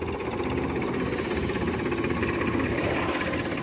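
Powertrac Euro 50 tractor's diesel engine running steadily with a fast, even pulse while pulling a trolley loaded with bundled mustard.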